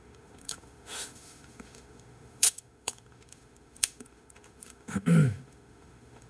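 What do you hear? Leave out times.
A man biting and chewing an ice cream bar close to the microphone: scattered soft clicks and smacks of the mouth.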